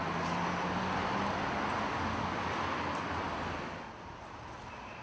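City street traffic noise with a passing vehicle, fading to a quieter background about three and a half seconds in.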